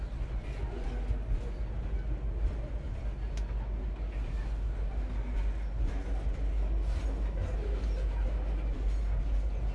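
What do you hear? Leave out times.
Covered hopper cars of a long freight train rolling past: a steady rumble of wheels on rail with scattered clacks.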